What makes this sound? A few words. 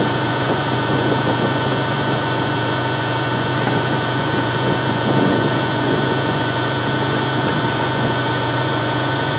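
mains hum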